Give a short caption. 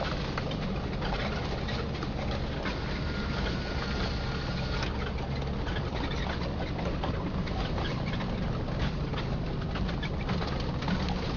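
Off-road vehicle's engine droning steadily at low speed, heard from inside the cabin, with scattered small clicks and knocks as it crawls up a rough, wet dirt track.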